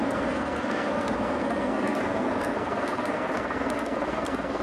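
Steady drone of a motor engine, with scattered faint clicks.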